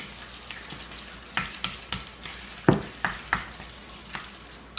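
A utensil stirring wet minced beef in a glass bowl, with irregular clicks and knocks against the glass and the loudest knock nearly three seconds in.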